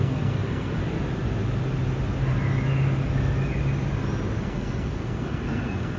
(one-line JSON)
{"title": "La Fonderie, Molenbeek-Saint-Jean, Belgique - Blackbird at night", "date": "2022-06-02 21:52:00", "description": "Tech Note : Ambeo Smart Headset binaural → iPhone, listen with headphones.", "latitude": "50.85", "longitude": "4.34", "altitude": "22", "timezone": "Europe/Brussels"}